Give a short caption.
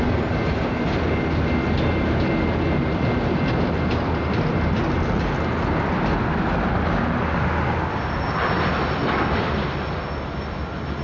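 A train passing on the tracks: wheels rattling and clicking over the rails above a steady low rumble.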